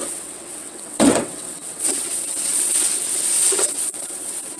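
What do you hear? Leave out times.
A thin plastic shopping bag rustling and crinkling while plastic food storage containers are handled and pulled out of it.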